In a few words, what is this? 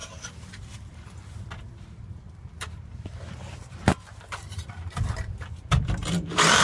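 power tool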